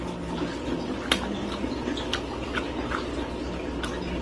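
Close-up mouth sounds of a person chewing soft persimmon: faint, scattered wet clicks and smacks, a few every second.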